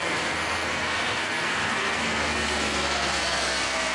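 Street traffic noise: a motor vehicle's engine running and growing gradually louder as it draws closer.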